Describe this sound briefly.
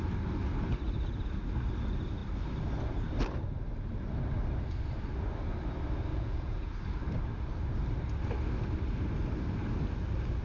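Steady low rumble of wind buffeting the microphone, mixed with road traffic noise, with a few sharp clicks.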